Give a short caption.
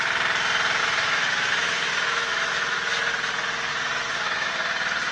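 Small engine, typical of a workshop generator or engine-driven welder, running steadily at an even speed.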